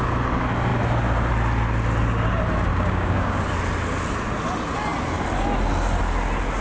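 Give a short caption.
Open-air ambience at a grass football pitch.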